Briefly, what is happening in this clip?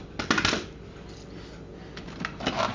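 Sharp plastic clicks from a toy revolver being worked by hand, its hammer, trigger and cylinder clicking, with some clattering of plastic toy guns.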